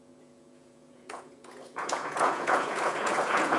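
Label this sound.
applause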